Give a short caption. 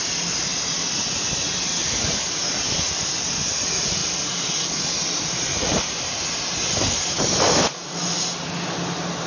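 CNC plasma cutting torch cutting steel plate.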